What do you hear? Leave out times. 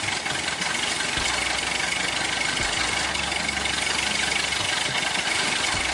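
Tractor engine running steadily at idle, with many rapid clicks and rattles over it.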